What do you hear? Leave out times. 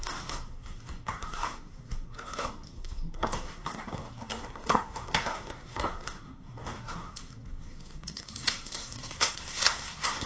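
Upper Deck hockey card pack wrappers being torn open and crinkled, with the cards handled by hand.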